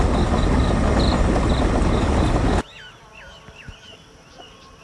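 Loud, steady rushing of wind over the microphone while travelling along a road, with faint high chirps in it. About three seconds in it cuts off sharply to quiet open-air ambience, where a bird calls with repeated looping whistles.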